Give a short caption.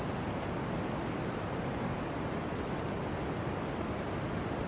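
Blizzard wind blowing through a forest: an even, unbroken rushing noise with no single gust standing out.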